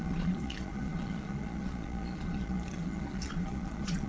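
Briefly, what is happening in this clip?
Close-up wet chewing and biting of fresh strawberries, with scattered small clicks and squishy mouth sounds, over a steady low hum.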